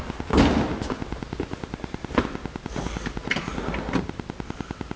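Knocks and rustling from someone handling things right beside the microphone, loudest about half a second in. Under them runs a steady fast ticking, about ten beats a second, from an unseen machine.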